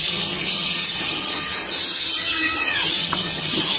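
Steady buzz of a small light-up flying ball toy's motor and propeller, its pitch wavering, with a cat giving a short falling meow about two and a half seconds in.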